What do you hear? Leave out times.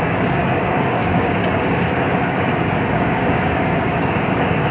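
Steady cabin noise of a twin-engine jet airliner in flight, heard from a window seat beside the wing: an even rush of airflow with the engines' hum underneath, unchanging throughout.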